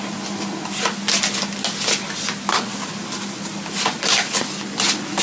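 Tarot cards being shuffled by hand: faint, irregular soft flicks and slides of the cards, the loudest about two and a half seconds in.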